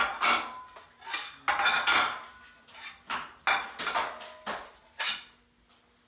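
Plates clattering and clinking as they are set down one by one on a dining table, about ten sharp knocks, the loudest about two seconds in, stopping about five and a half seconds in.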